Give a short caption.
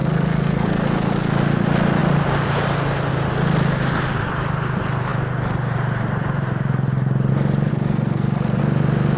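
Go-kart engine running hard on track, heard from on board the kart, its note swelling and easing a few times as the driver works the throttle through the bends.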